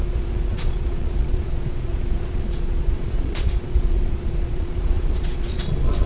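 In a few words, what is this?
metal clinking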